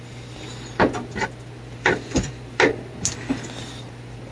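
Light, sharp clicks and knocks, about eight in irregular groups, from a wooden cat-toy stick being worked against a cat that is biting the plush toy on its end.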